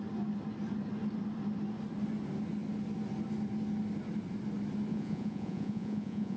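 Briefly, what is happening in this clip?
Cabin noise inside a Boeing 777-300ER moving on the ground: a steady rushing hum with an even, constant drone underneath.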